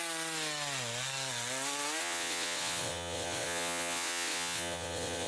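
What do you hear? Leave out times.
Gas chainsaw cutting through a felled tree trunk.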